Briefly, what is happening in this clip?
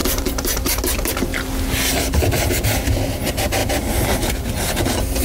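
Cloth wiping and scrubbing a wet stainless steel dishwasher door liner: faint, rapid rubbing made of many short strokes.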